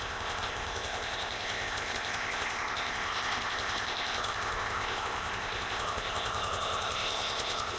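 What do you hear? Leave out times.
Small crawler bulldozer's diesel engine running steadily under load as it pushes wet soil.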